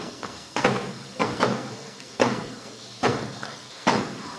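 Wooden barrel drums beaten with sticks in a slow, uneven beat, about eight strikes, some in close pairs, each hit ringing out and dying away before the next.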